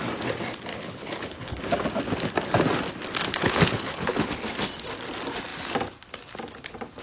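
Sealed plastic bags of Lego bricks and the cardboard box crinkling and rustling as the set's box is emptied, loudest in the middle and dying away near the end.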